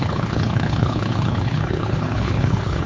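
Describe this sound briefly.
Engine running at a steady speed: an even low drone that does not change in pitch or loudness.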